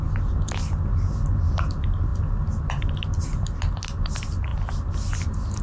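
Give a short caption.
Fingertips massaging cream over a rubbery mannequin face, close-miked. A constant irregular patter of small wet, sticky clicks and squelches rides over a steady low rumble of hands sliding on the surface.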